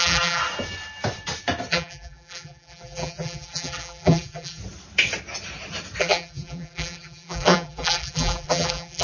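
A sliding mitre saw's motor spinning down and fading out in the first second, then scattered light knocks and clicks of small wooden offcuts being handled and set down, with two louder knocks about four and eight seconds in.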